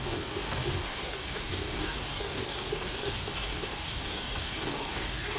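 Wilesco D375 live-steam model running under steam: a steady hiss from the boiler and engine, with bubbling and soft irregular puffs.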